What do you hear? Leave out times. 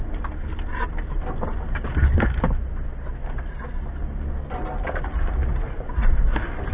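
Low, steady drone of a Jeep Wrangler Rubicon's V6 engine at a slow crawl, heard from inside the cab, with knocks and clunks from the tyres and suspension working over rock.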